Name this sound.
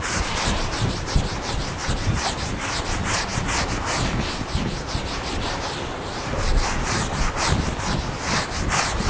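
writing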